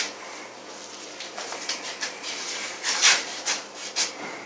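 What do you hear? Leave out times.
Hand tools and small plastic electrical parts being handled on a table.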